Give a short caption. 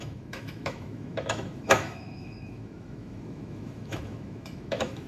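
Open-end spanner clinking and knocking against the metal fittings of a Melag 31B autoclave in irregular sharp clicks while the fittings are worked loose or tightened.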